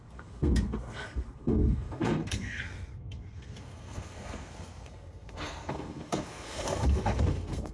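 Sharp knocks and clunks of metal hardware and the wooden floor as lift springs are fitted to a VW Beetle's pop-top camper roof, with rustling of fabric between the knocks. A beeping chime starts near the end.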